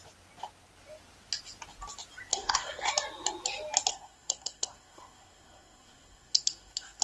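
Computer keyboard keys and mouse buttons clicking in short quick runs, sparse at first, a dense run about one and a half to four and a half seconds in and another near the end.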